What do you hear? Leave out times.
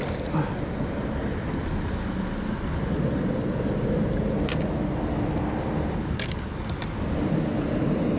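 Wind buffeting the microphone over open water, with water sloshing around the kayak. A low hum comes and goes, and there are scattered light knocks.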